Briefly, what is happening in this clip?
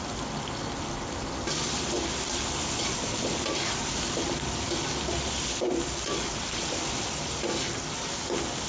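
Sliced onions and whole tomatoes sizzling in hot oil in an aluminium kadai, stirred with a spatula.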